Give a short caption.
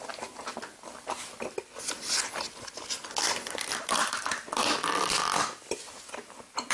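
Close-miked eating sounds.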